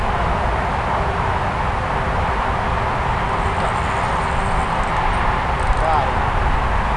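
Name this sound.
wind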